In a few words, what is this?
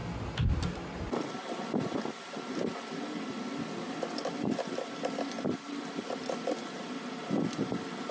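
keyboard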